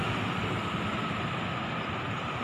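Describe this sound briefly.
Road traffic: cars driving past and a large coach bus's engine running as it pulls by, over steady road noise.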